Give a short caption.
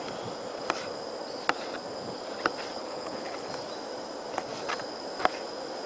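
Knife cutting onion and mushrooms on a small chopping board, sharp irregular taps about a dozen times, over the steady hiss of a gas camping stove under a steaming pot of water.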